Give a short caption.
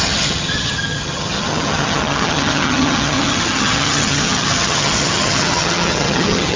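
Street traffic: a bus drives past.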